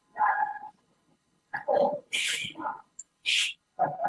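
A few short, quiet spoken phrases from a person's voice, off-microphone, with silent gaps between them.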